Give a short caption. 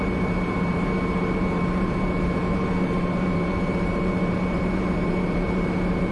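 Steady running noise inside Hamburger Hochbahn vehicle 7143: a constant low hum with two steady high-pitched whines over it, unchanging throughout.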